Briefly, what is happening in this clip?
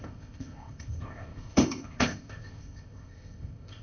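Forks and spoons clinking and scraping against ceramic plates and bowls as people eat, in scattered short clicks.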